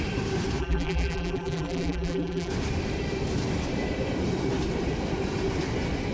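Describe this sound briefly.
Empty coal hopper cars of a freight train rolling past at track speed: a loud, steady rumble and clatter of the wheels.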